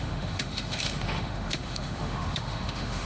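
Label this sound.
hoe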